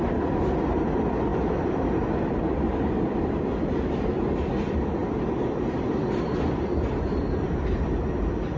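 New York City subway B train running, heard from inside the car: a steady, loud rumble and rail noise that grows slightly quieter toward the end.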